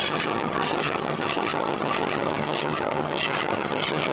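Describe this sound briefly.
Steam locomotive working hard under load, its exhaust beating in a rapid, steady rhythm of chuffs.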